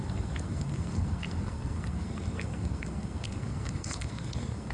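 Cat licking and chewing a treat from a tube: faint, scattered wet clicks of its mouth, with a sharper click about four seconds in.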